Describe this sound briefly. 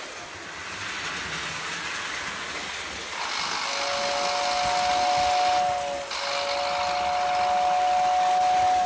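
Lionel O gauge toy train running on three-rail tinplate track, a steady rolling rumble and hiss.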